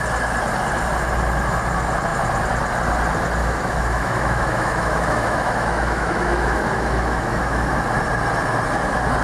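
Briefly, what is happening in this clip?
A Class 222 Meridian diesel multiple unit running through at speed, a loud rushing of wheels and air over a heavy rumble.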